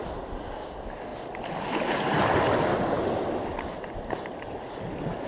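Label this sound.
waves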